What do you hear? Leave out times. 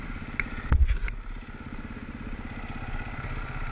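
Off-road motorcycle engine running at low, uneven revs as the bike crawls over a rocky trail, with scattered sharp knocks and clatter from the bike jolting over rocks.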